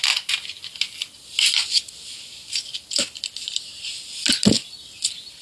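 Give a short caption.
Small plastic toy accessories being handled and set down on a table.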